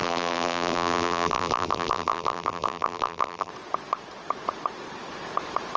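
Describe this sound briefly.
Large knife chopping garlic on a wooden cutting board.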